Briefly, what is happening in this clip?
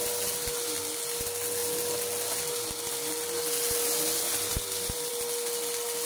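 Upright bagless vacuum cleaner running with a steady motor whine, sucking up small hard flakes off a plastic floor mat. The pieces crackle and click as they are drawn in.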